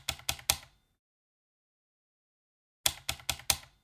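Sharp clicks in two quick runs of four, about three seconds apart, each click decaying fast.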